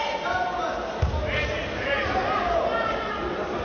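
Raised voices calling out in a large sports hall during a judo bout, with a single thump on the judo mat about a second in.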